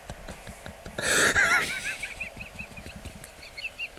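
A man's helpless, mostly silent laughter: a sharp wheezing rush of breath a little over a second in, then a string of thin, high-pitched squeaks.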